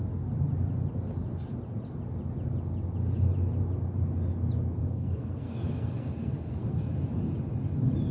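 Outdoor ambience: a steady low rumble, with a few faint bird chirps.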